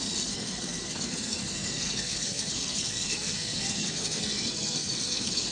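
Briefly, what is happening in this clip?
Drum coffee roaster's fans and motors running steadily.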